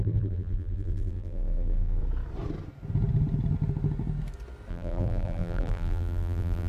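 Large film creature growling deeply in three long stretches, with two short breaks in between.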